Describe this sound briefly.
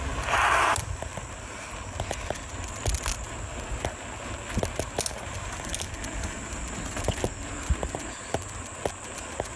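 Bicycle riding over pavement.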